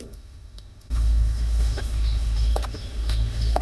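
Small birds chirping and singing over a steady low rumble that starts abruptly about a second in, with a few light clicks and knocks.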